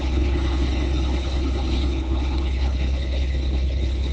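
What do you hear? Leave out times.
Fishing boat's engine idling with a steady low rumble.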